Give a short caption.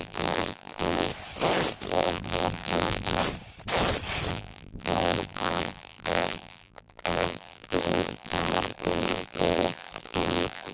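Scattered light metallic clicks and scrapes as loose copper tubes are handled.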